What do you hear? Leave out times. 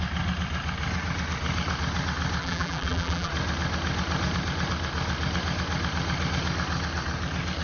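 1986 Yamaha Venture 1300's liquid-cooled V4 engine idling steadily while its four carburettors are being balanced.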